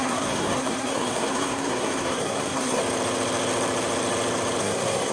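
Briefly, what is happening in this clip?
Metal lathe running and turning down an annealed steel cold chisel, the cutting tool going over the chisel's flats in an interrupted cut that makes a little bit of noise.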